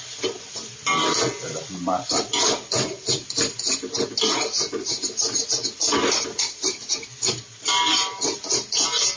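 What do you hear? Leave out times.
Metal cooking utensils scraping and clanking against steel woks as instant noodles are stir-fried, a rapid irregular clatter over a low frying sizzle.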